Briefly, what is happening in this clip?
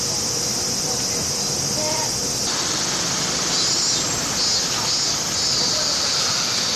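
Summer cicadas droning steadily in street trees over city street noise.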